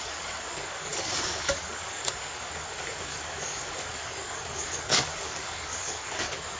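Steady high-pitched insect drone, with a few sharp knocks scattered through it, the loudest about five seconds in.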